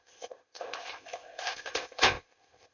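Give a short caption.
Cardboard card box being torn open and handled: rustling and crinkling of cardboard and packaging.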